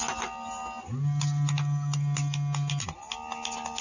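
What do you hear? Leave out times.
OSIM uGalaxy eye massager's motor humming in vibration bursts, stopping and starting again several times.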